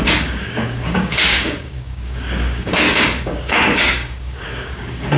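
Zontes U1 125 motorcycle's foot gear lever being worked with the engine off and the bike at a standstill: several short, dull clunks from the shifter and gearbox.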